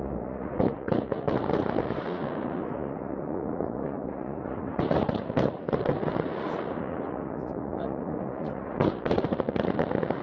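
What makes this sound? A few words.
fireworks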